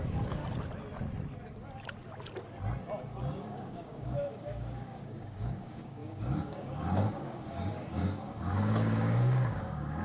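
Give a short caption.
A crowd chatters and laughs in the open while a vehicle engine works as a flooded ute is dragged out of deep water.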